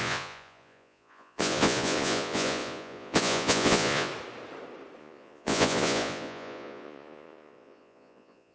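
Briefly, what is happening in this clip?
25 mm fireworks cake firing shot after shot.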